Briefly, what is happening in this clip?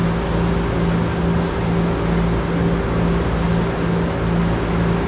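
A steady low hum with a faint hiss, pulsing faintly and evenly throughout: room tone from a fan or similar machine.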